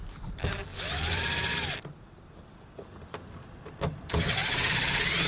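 DeWalt cordless impact driver running in two bursts of about a second each, its motor whine rising and then falling in pitch each time. It is backing out the bolts that hold a duck-bill spoiler to the car's trunk lid.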